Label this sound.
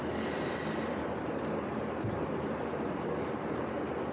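room tone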